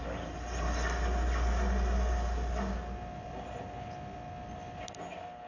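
A low, steady rumble under a faint constant high hum; the rumble dies away about four seconds in. There is a single short click near the end.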